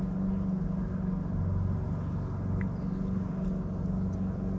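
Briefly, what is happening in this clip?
A steady low hum made of several even tones, like a motor or machine running.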